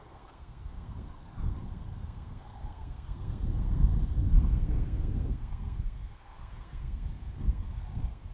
Sounds of cranes departing for their breakfast.